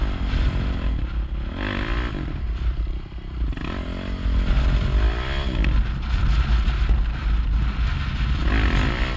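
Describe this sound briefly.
Dirt bike engine revving up and down as the bike is ridden over a rough trail.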